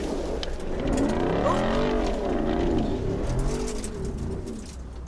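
The 6.4-litre HEMI V8 of a 2024 Jeep Wrangler Rubicon 392 revving up and down in repeated rising and falling surges as it is driven hard through loose gravel.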